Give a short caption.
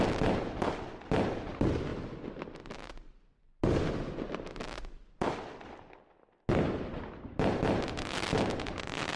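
Aerial fireworks display: volleys of shell bursts one after another, each trailing off in crackle.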